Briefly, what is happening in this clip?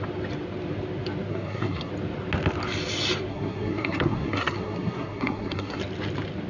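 Eating sounds: chewing rice and sambal, with a spoon scraping and clicking against the paper wrapper and banana leaf, over a steady low hum.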